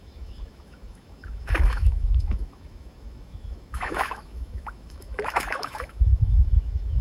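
Water splashing three times, a couple of seconds apart, with a low rumble beneath.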